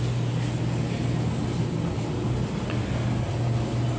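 A steady low machine hum with faint background noise.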